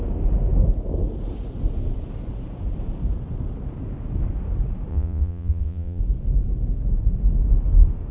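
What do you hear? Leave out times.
Thunder over rain.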